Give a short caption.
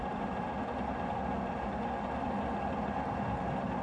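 Tiger FU-120 universal milling machine running with its table on power feed at the slowest rate, 11 mm per minute: a steady mechanical hum with a few faint steady tones.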